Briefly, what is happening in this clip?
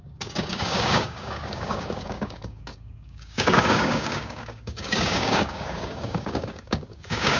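Steel shovel digging into a pile of river rock in a pickup bed, the rocks rattling and scraping.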